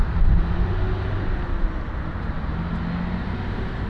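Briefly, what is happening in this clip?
Road traffic passing along a city street: motor vehicle engines and tyres over a low rumble, with engine tones rising and falling as vehicles go by.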